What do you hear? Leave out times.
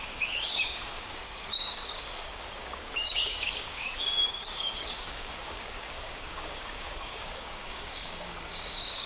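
Birds chirping and singing, many short calls and trills, over a steady background hiss.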